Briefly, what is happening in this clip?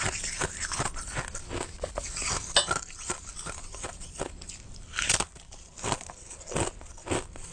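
Shaved ice crunching and crackling up close, a dense, irregular run of crisp crunches with no real pauses.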